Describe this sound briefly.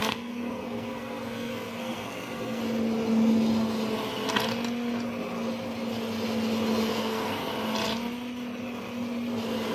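Electric stick blender running in a steel pot of potassium-hydroxide soap paste, a steady motor hum with occasional clicks.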